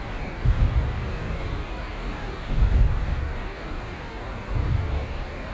Zhongzheng Bridge, Hualien City - In the bottom of the bridge
In the bottom of the bridge
Binaural recordings
Zoom H4n+ Soundman OKM II